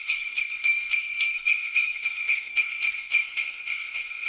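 Sleigh bells jingling in a steady rhythm, about four shakes a second.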